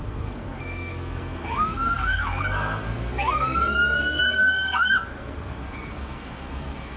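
Vehicle siren sounding: a few short rising-and-falling whoops, then a long rising wail held for about a second and a half that ends in a quick whoop and cuts off suddenly, over a low rumble of passing vehicles.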